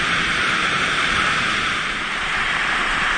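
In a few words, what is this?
river weir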